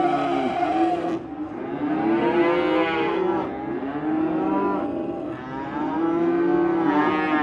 Cattle Market, St Joseph, MO, USA - Cows mooing in a stockyard in St Joseph, Missouri, USA.
Hundreds of cows mooing outside a cattle market, waiting in a stockyard for be sale and sent to some feedlot (for most of them). Sound recorded by a MS setup Schoeps CCM41+CCM8 Sound Devices 788T recorder with CL8 MS is encoded in STEREO Left-Right recorded in may 2013 in St Joseph, Missouri, USA.
14 May 2013, 10:00